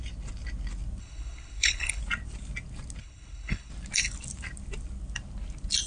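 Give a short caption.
Close-miked chewing of a mouthful of chicken biryani, eaten by hand: soft mouth and chewing noises with a few sharp clicks, about four in all, over a faint low hum.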